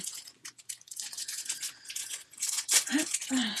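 Crinkle-cut paper shred packing filler rustling and crackling as hands dig through it in a box, in irregular bursts that get louder toward the end.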